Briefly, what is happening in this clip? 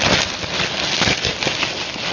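Packaging crinkling and rustling as a new backpack is unwrapped by hand.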